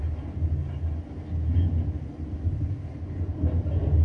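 Steady low vehicle rumble, played back through a television's speakers.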